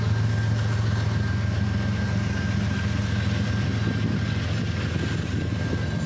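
Canadian National freight train passing: the lead diesel-electric locomotive's engine gives a steady, loud low drone, with the train's rolling noise and a thin, steady high-pitched tone alongside.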